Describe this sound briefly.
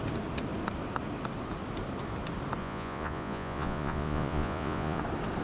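Ocean surf washing and breaking on the rocks below a sea cliff, mixed with wind on the microphone, as a steady rushing noise. Faint scattered clicks run through it.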